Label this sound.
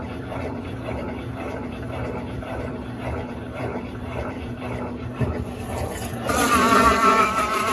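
washing machine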